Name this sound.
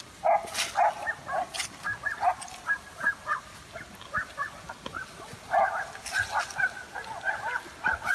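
birds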